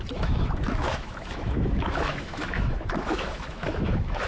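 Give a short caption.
Paddles of a two-person outrigger canoe stroking and splashing through the water in a steady rhythm, with water rushing along the hull. Wind buffets the microphone throughout.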